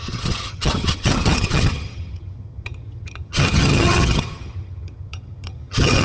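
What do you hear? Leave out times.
Cordless power driver with a Torx bit running in and snugging the bolts that hold a brake rotor to a wheel hub, in three short bursts.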